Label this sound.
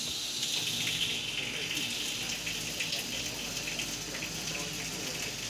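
coolant spray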